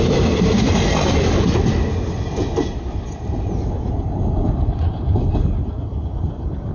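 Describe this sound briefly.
Passenger coaches of an express train rolling past close by, wheels clattering over the rail joints.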